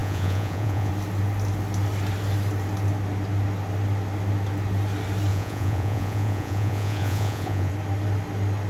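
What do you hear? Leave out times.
A steady mechanical hum over water boiling in a stainless steel wok.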